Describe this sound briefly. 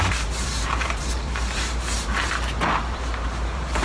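A rag rubbing glaze over the painted wood of a dresser.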